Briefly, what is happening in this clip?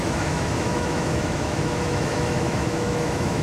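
Steady driving noise inside a vehicle moving at motorway speed: engine drone and tyre and road rumble, with a faint steady hum.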